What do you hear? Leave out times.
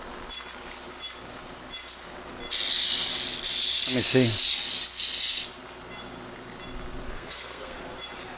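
Operating-room sounds: faint, evenly spaced beeps from a patient monitor, with scattered knocks from instruments being handled.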